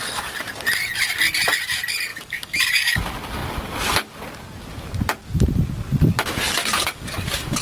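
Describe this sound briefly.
Hand digging at the bottom of a well: irregular knocks and scrapes of a pick and an iron digging bar striking rock and wet earth.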